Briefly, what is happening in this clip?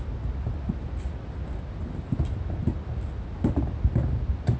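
Kittens playing on a tatami mat, pawing and scrabbling at a cardboard box and a toy ball: irregular light clicks and taps over soft low thumps.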